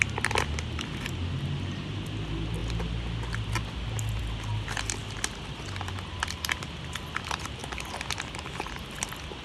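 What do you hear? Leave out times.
Scattered small crinkles and clicks of a plastic candy wrapper being handled, quiet throughout.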